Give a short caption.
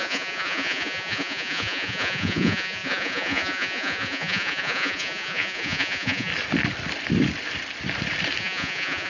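Mountain bike rolling along a dirt trail: steady tyre and riding noise, with scattered thumps and rattles as it goes over bumps.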